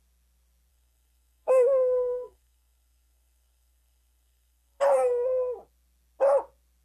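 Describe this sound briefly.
Dog vocalizations.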